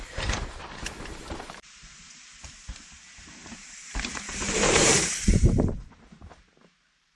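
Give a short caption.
Mountain bike riding down a dirt forest trail: tyre noise, wind on the microphone and the clatter of the bike over the ground, with many short knocks.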